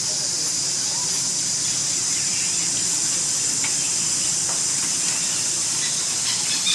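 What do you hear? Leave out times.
Steady high-pitched drone of insects.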